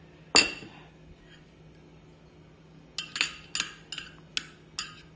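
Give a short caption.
Utensil clinking against a glass bowl of chopped red onion while the sauce is stirred.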